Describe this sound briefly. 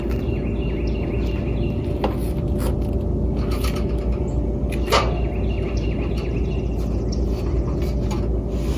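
A steady low rumble.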